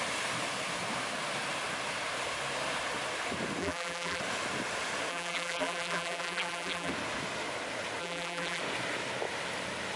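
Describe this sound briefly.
Dodge Ram 1500 pickup's engine revving hard under load as it ploughs through deep mud, over a steady rush of spinning tyres throwing mud and water.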